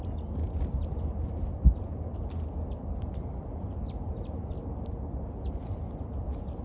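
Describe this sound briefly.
Steady low wind rumble with faint chirps of small birds and many short ticks of a downy woodpecker pecking at seed on a bare hand.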